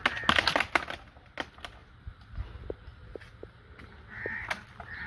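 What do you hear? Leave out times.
Crows cawing, a few separate calls.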